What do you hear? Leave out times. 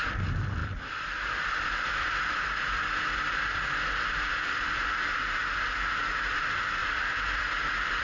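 Steady wind rush on a helmet-mounted camera riding a Derbi Senda Xtreme 50, a 50 cc two-stroke motorcycle, at constant speed, with the engine's drone buried in the wind noise.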